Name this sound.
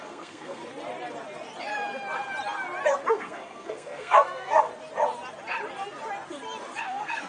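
dog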